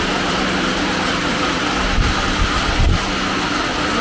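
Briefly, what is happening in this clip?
Steady workshop background hum and hiss.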